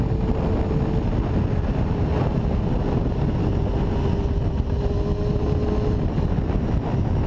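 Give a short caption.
1992 Honda CBR250RR's inline-four engine, fitted with a Musarri aftermarket exhaust, running at high revs at a steady cruise under heavy wind noise on the microphone.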